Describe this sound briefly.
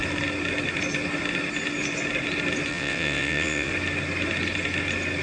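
A steady machine hum with several constant tones, unchanging throughout, and a few faint high chirps.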